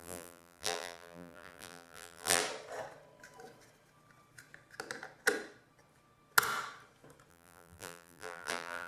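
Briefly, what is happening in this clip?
Snap Circuits pieces being snapped together and onto the clear plastic base grid: irregular sharp plastic clicks and snaps with light clatter of parts being handled, coming in clusters with short pauses between.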